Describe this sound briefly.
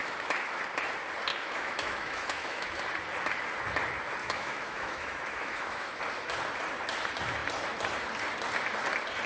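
Audience applauding, many hands clapping in a steady, dense patter that holds at an even level throughout.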